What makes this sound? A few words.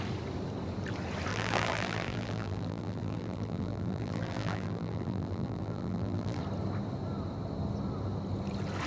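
waves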